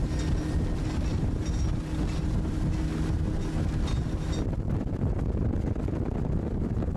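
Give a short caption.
Outboard motor running at speed, its steady engine tone mixed with heavy wind on the microphone and water rushing past the hull.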